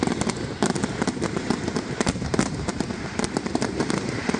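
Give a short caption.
Aerial fireworks display: a dense, continuous barrage of shell bursts and crackling.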